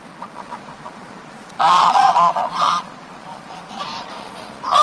Ardfinnan, Co. Tipperary, Ireland - Swans at Ardfinnan
Swans at Ardfinnan, Tipperary